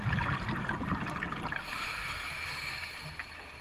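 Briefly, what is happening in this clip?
Scuba diver breathing through a regulator underwater.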